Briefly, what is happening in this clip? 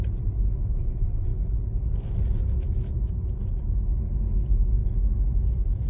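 Covered car park ambience: a steady low rumble with scattered faint clicks.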